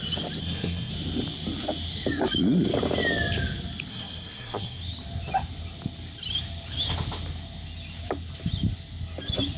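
Scattered light clicks and taps from small hand tools being handled over a steady outdoor background, with one brief louder low rumble about two and a half seconds in.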